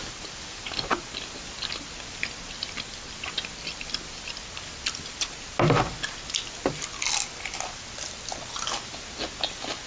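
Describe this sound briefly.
Close-up biting and chewing of breaded fried chicken wings, with scattered crunches.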